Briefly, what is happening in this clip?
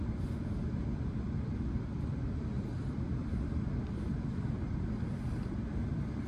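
Steady low rumble of a passenger train running, heard on board.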